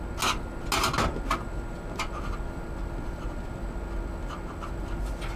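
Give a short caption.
Sheet-metal clicks and taps as a stamped I/O shield plate is pressed and snapped into a PC case's rear opening, coming in scattered clusters.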